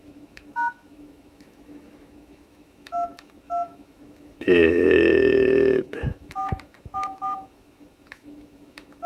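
Keypad tones of a Samsung SCH-U320 flip phone as keys are pressed one at a time to type a text message: short two-tone beeps, about nine presses spread out with pauses between them. A little past halfway, a louder, pitched, voice-like sound lasts about a second and a half.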